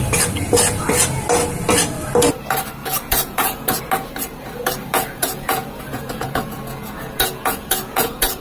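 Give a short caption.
Spatula stirring and scraping gram flour (besan) frying in oil in a kadhai.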